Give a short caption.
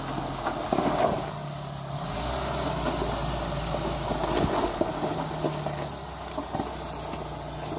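A lifted 4x4's engine running at low revs as it crawls down a steep rocky drop, with scattered knocks and crunches from rocks under the tyres.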